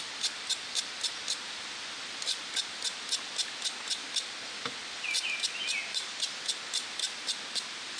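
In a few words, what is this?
knife chopping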